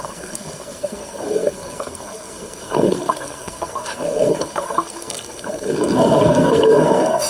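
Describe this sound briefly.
Scuba diver breathing through a regulator, heard underwater.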